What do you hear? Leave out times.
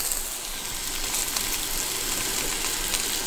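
Ribeye steak sizzling in butter in a hot cast iron skillet, a dense, steady hiss.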